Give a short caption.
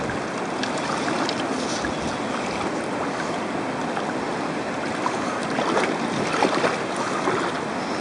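Steady rush of fast river water flowing.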